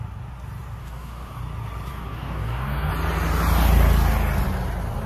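A motor vehicle passing by, growing louder to its loudest about four seconds in and then fading, its engine note bending in pitch as it goes past.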